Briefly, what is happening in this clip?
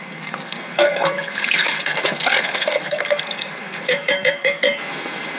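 Hot broth scooped from a pot with a metal mug and poured into a steel pot, the mug clinking and ringing against the pot.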